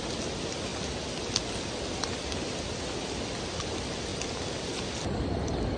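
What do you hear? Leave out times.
Steady rain falling on leaves and water, with a few sharp drop ticks.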